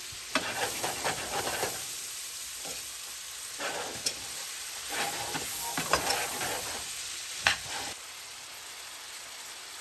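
Onions and seasoning frying in bacon fat in a pan, sizzling steadily, while a spoon stirs and scrapes the pan in several short bursts, the sharpest about seven and a half seconds in.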